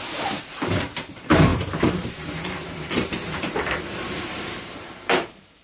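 Wooden knocks and clunks, as from a cabin door or cupboard being handled in a small room. There is a heavy thump about one and a half seconds in, a few lighter knocks, and a sharp click a little after five seconds.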